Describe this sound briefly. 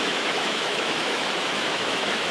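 Shallow stream flowing over stones.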